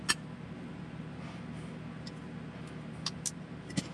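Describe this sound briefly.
Small RC kit parts and a hand tool clicking and tapping as they are handled on a workbench: about six sharp clicks.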